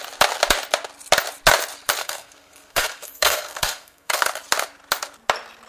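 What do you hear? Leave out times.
Coins, plastic combs, hairbrushes and a golf ball dropped one after another onto a hard tabletop, each landing as a sharp clatter or click: dozens of impacts at irregular spacing, some in quick clusters.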